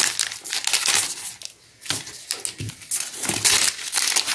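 Clear plastic packaging crinkling and rustling in irregular bursts as hands handle it, loudest at the start, with a short quiet gap about one and a half seconds in.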